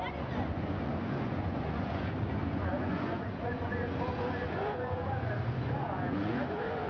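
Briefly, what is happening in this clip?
Several dirt late model race cars running around a clay oval, their V8 engines rising and falling in pitch as they accelerate and pass.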